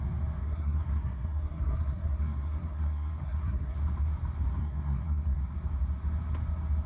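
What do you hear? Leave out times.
A rubber-tyred automated guideway train (Busan Metro Line 4 people mover) running on its concrete guideway, heard from inside the car: a steady low rumble of tyres and running gear.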